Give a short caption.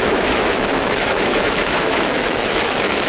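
Steady rush of wind and choppy water splashing past a sailboat's hull as it sails.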